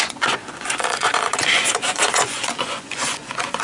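Cardboard toy box and its packaging being handled and tipped, an irregular run of small clicks, taps and rustles.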